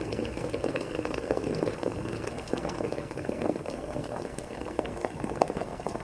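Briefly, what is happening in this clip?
Water poured in a steady stream from a metal kettle into a brass teapot of loose tea leaves, the filling sound rising in pitch as the pot fills.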